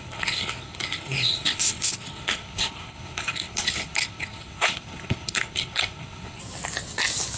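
Scattered crunches and crackles at irregular intervals, the loudest about four and a half seconds in and again near the end.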